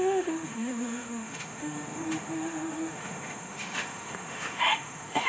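A child's voice humming a short low phrase that steps down in pitch, then holding one steady note for about a second, over a steady high insect buzz. A shout of "help" comes in at the very end.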